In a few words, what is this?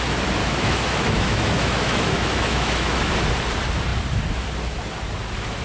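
ocean surf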